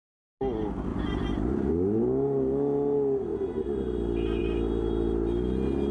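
Kawasaki Ninja H2's supercharged inline-four running at low speed in traffic after a half-second dropout at the start; the revs rise about two seconds in, hold, and drop back a second and a half later.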